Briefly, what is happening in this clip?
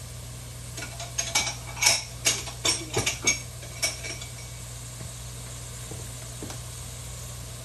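Chopped mushrooms sizzling in oil in a stainless steel skillet.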